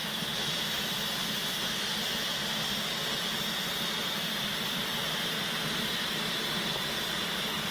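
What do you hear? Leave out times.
Oxy-fuel cutting torch on a Victor DC2400 duplicator hissing steadily as its cutting oxygen jet burns through 4-inch-thick metal plate.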